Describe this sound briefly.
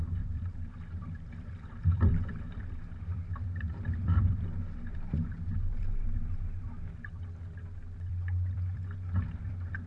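Water washing and lapping along the hull of a small sailing trimaran, heard close to the waterline, with a few knocks.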